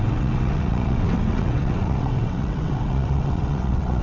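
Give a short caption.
Harley-Davidson Sportster Iron 883's air-cooled V-twin running steadily while the bike cruises down a street, with wind noise on the microphone.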